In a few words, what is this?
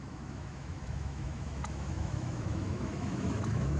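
vehicle engine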